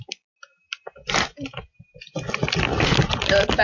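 Thin plastic water bottle crinkling and crackling in the hands as it is drunk from: a few faint clicks at first, then dense, loud crackling with sharp snaps from about two seconds in.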